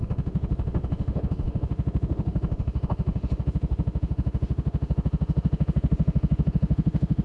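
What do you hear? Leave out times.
Maxi-scooter engine running steadily at low speed, heard from the rider's seat, with a few short knocks from time to time.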